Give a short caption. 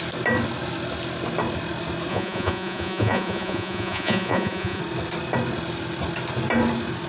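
Socket wrench on a long extension turning out a bolt in a snowblower's auger housing: scattered, irregular metal clicks and clinks of the socket and extension against the bolt and housing, over a steady low hum.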